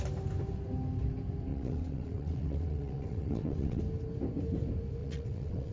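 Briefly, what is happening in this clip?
Kintetsu limited express electric train running, heard from inside the carriage: a steady low rumble under a motor whine that climbs slowly in pitch as the train gathers speed, with a few sharp clicks from the wheels.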